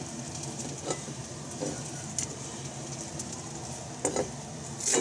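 Kitchen knife cutting daikon radish on a cutting board: a few sharp chops, spaced irregularly, the loudest near the end, over a faint steady background hiss.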